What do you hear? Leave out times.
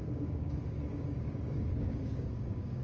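City bus's engine running and road noise heard from inside the cabin as the bus drives along, a low rumble that swells and eases.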